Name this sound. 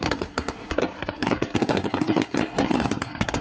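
fireworks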